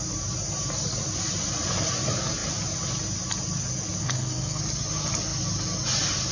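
Steady high-pitched insect drone over a low, even rumble, with two short sharp clicks around the middle.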